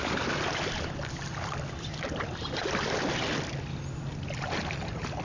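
A hooked peacock bass thrashing and splashing at the water's surface while being fought on the line, in several bursts of splashing.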